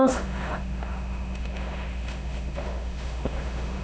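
A person chewing a mouthful of soft, warm bread, heard faintly as small, scattered mouth clicks over a low steady room hum.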